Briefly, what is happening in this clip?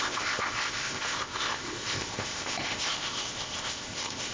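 Cotton fabric rustling and rubbing as fingers work a small quilted ornament right side out through its turning hole. It makes a faint, steady crackle of small rubs and clicks.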